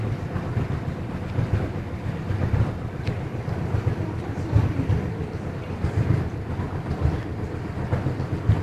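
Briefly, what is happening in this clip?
A small boat's engine running steadily, a low uneven rumble that keeps the same pace throughout, heard inside a canal tunnel.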